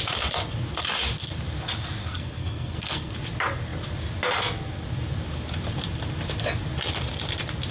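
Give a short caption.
Aluminium foil ducting tape crinkling and crackling as it is handled and pressed around the bathroom fan's duct joint.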